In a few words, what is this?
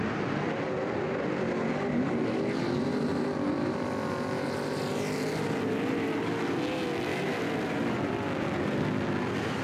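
race cars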